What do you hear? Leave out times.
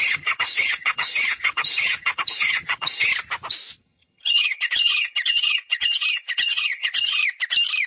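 Francolins calling.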